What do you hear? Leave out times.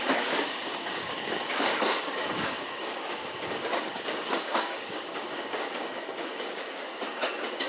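JR West 227 series electric train pulling away: its motors whine and climb in pitch as it gains speed, and the wheels click steadily over the rail joints.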